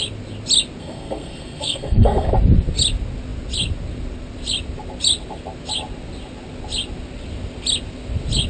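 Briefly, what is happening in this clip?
Sparrows chirping over and over in short, high falling notes, while their pecks at a piece of baguette clamped in a tent guy line carry through the line and tent pole as rapid knocks and a few dull thumps, sounding unnaturally loud.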